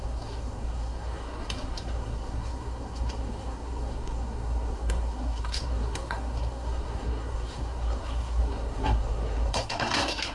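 Metal kitchen tongs clinking against a ceramic plate and bowl as pieces of fried tofu are moved onto the plate. A few scattered light clinks, then a quick cluster of clinks near the end, over a steady low hum.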